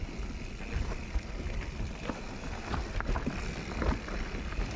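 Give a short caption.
Kona Process 153 mountain bike riding down a dirt singletrack: steady tyre noise on the trail, with frequent short clatters and knocks as the bike goes over roots and bumps.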